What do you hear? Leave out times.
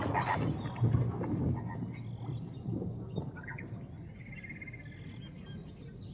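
Steady high-pitched chirring of crickets.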